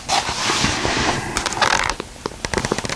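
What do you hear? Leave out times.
Paper pages of a textbook being turned by hand.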